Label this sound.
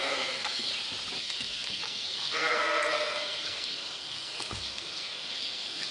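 lamb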